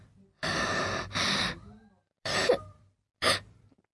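A person breathing: a run of short, breathy sighs or gasps, four in all, with silence between them.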